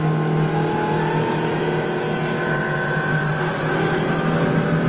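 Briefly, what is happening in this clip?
Detroit Diesel engine of an aircraft pushback tractor running steadily under way, with a high whine over the engine note.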